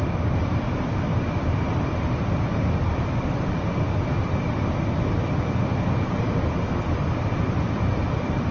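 Steady low background rumble with a faint constant high whine above it, unchanging throughout.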